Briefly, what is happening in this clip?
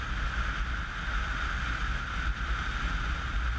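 Motorcycle cruising at highway speed, heard from on the bike: a steady rush of wind on the microphone over engine and road noise, with no change in pace.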